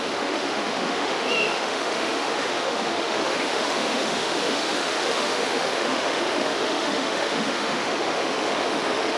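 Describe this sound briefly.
Ocean surf: swell waves breaking and washing up the beach, a steady rush of water that rises and falls slowly in loudness.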